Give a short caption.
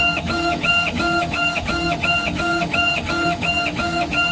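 CO2 laser engraving machine raster-engraving: the laser head's drive whines as it shuttles rapidly back and forth.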